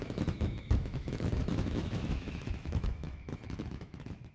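A rapid, irregular run of sharp pops and crackles, with a faint high tone sliding slowly down behind them, thinning and fading out near the end.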